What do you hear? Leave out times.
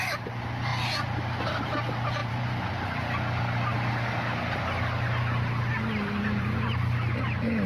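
A shed full of 35-day-old broiler chickens clucking and cheeping in a dense, steady chatter, over a low hum that fades in and out.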